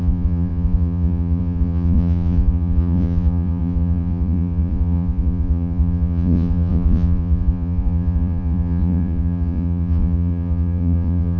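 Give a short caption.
Steady low rumble inside an InterCity 225 passenger coach running at speed on an electrified main line, the sound of its wheels on the rails.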